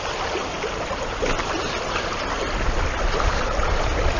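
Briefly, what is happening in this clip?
Moorland stream running steadily, a continuous rush of water.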